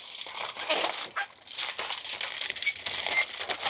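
Aluminium foil crinkling and crumpling as it is folded and pressed by hand around a roast, a continuous irregular rustle.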